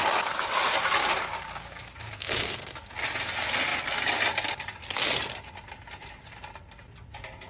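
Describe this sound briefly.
Hard snail shells clattering and clinking against one another and their container as they are handled.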